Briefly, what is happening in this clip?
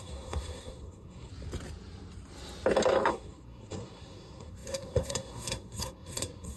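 A plastic sump basin lid being scraped, rubbed and shifted over the pit rim, with irregular handling noises and knocks.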